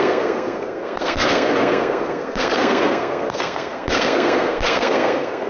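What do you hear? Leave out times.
Firework battery (cake) firing.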